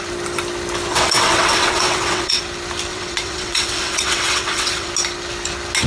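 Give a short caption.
A utensil clicking and scraping irregularly against a metal pot as pesto is stirred into cooked tortellini.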